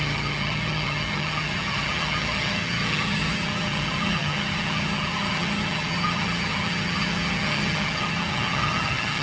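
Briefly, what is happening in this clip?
ATV engine running as the quad rides a muddy trail through water holes, its pitch and strength rising and falling with the throttle.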